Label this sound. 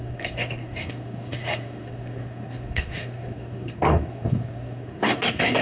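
spoon and strainer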